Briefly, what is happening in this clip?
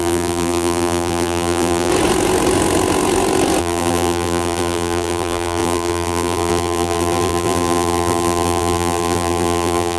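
Coleman CT200U minibike's 196cc single-cylinder engine, fitted with a 30 mm PWK carburetor, idling steadily.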